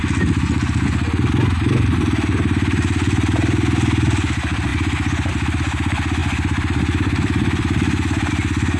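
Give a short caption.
Motorcycle engine running while the bike is ridden, heard from the rider's seat, with a steady low drone.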